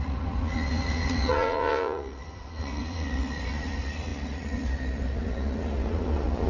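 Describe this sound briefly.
Norfolk Southern double-stack intermodal freight train approaching and passing.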